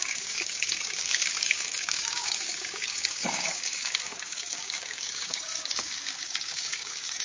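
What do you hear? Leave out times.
Water from a hose trickling out of porous rock and spattering down over stacked slate in a decorative stone water feature: a faint, steady trickle with many small drips.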